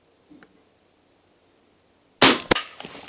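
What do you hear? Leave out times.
Suppressed shot from a De Lisle carbine firing subsonic .45 ACP.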